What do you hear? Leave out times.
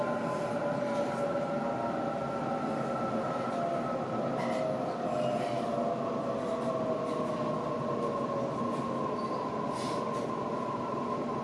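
Sydney Trains Waratah electric train heard from inside the carriage while running between stations: the traction motor and inverter whine slides down in pitch as the train slows, over a steady rumble of wheels on the track.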